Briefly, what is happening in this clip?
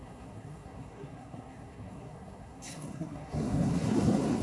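Mack truck's diesel engine idling steadily while stopped.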